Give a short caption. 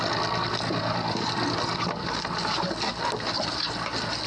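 Boat engines running steadily.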